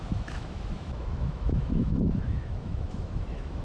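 Wind rumbling on the camera microphone outdoors, briefly louder about two seconds in.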